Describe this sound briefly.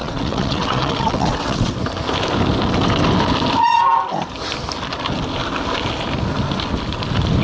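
Giant Anthem 2 27.5 cross-country mountain bike ridden fast down a wet, rocky trail: tyres rolling and the bike rattling over stones, with a steady rush of wind on the microphone. Sharp knocks come at hits.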